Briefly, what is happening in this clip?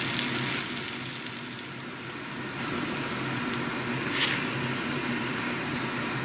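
Oil sizzling in a frying pan as battered banana fritters (maruya) fry, over a steady low hum.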